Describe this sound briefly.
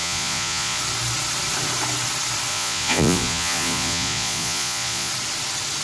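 Potato fries deep-frying in hot oil, a steady sizzle, with a few short clinks of a metal slotted spoon against the pan as the fries are lifted out.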